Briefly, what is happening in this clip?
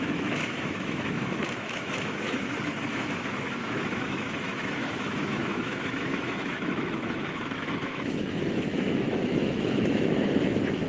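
Wind and choppy sea water rushing and splashing in a steady hiss.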